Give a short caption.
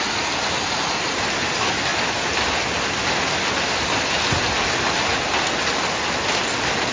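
Hail and heavy rain falling on corrugated metal roof sheets: a steady, dense downpour noise with scattered sharper ticks.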